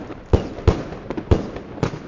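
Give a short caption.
Fireworks going off close by.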